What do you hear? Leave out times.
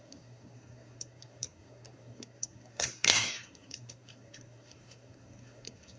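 Hands handling ceiling fan light-kit wires and plastic connectors: small clicks and rustles.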